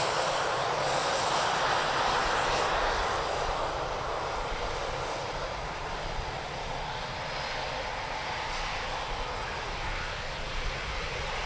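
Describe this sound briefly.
Eurofighter Typhoon's twin Eurojet EJ200 turbofans running, a loud, continuous rush of jet noise that holds fairly steady throughout.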